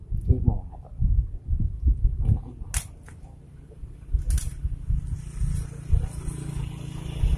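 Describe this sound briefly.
Hands fitting the head gasket onto a Honda Beat FI scooter's cylinder.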